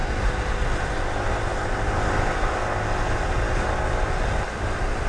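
Single-cylinder motorcycle engine running steadily while riding at cruising speed, with rumbling wind noise on the microphone.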